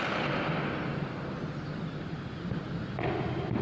Rue des Ardennes, Saint-Hubert, Belgique - Reverberation under the bridge.
Voice and percussion improvisation by Alice Just.
Water on the right, birds, cars passing under the bridge.
Tech Note : SP-TFB-2 binaural microphones → Olympus LS5, listen with headphones.